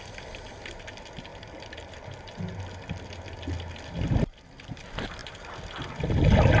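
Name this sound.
scuba bubbles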